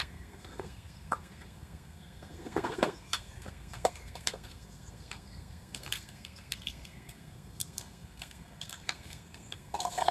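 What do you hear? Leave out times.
Scattered light clicks and knocks of plastic toy stacking cups being pushed, tipped and picked up by a cockatoo, with a few small clusters of clatter.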